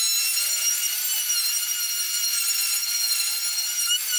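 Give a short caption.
Oscillating multi-tool sander with a triangular pad and 400-grit paper sanding the epoxy hot coat of a surfboard, with a shop vacuum drawing off the dust.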